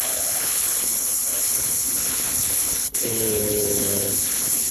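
Paint spray gun hissing steadily as it sprays primer onto a wheel rim; the hiss cuts out for an instant about three seconds in.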